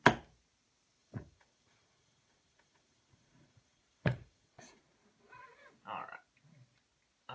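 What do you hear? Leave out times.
A single-stage reloading press worked by its lever on a 9mm Luger case.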